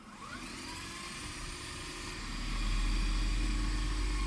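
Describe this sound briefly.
VCR rewinding a videotape: the mechanism whirs, rising in pitch as the reels speed up, runs steadily.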